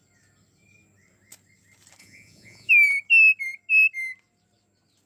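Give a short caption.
White-rumped shama calling.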